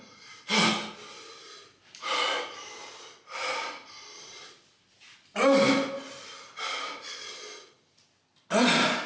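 A man's voice in a series of loud, wordless gasps and groans, about seven in all, one every second or two. He is reacting to the burn of the extremely hot chili chips he has just eaten.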